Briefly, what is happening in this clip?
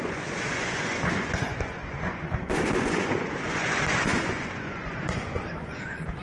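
Fireworks display.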